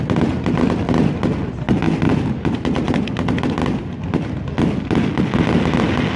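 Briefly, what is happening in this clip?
Fireworks display.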